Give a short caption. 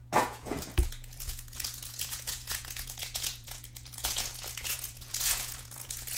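Clear plastic wrapper on a stack of trading cards crinkling and tearing faintly as it is pulled open by hand.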